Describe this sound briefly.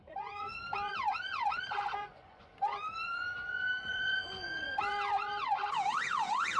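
Emergency vehicle sirens in a run of patterns.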